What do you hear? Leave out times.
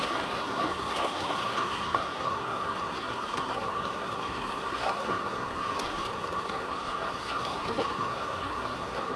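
Steady waterfront ambience: water lapping and gurgling against a rock shoreline, with a constant high-pitched hum.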